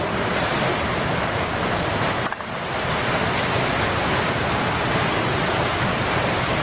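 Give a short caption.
Steady loud rushing noise, like heavy rain or hiss, with no distinct cutting strokes standing out.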